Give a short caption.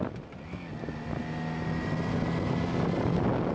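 BMW R1100RT's boxer-twin engine running under way beneath heavy wind noise on the microphone.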